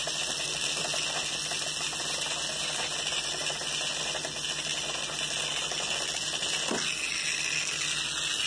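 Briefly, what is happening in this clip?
Motorised toy spider walking, its small motor and gears whirring with a fast, steady mechanical clatter.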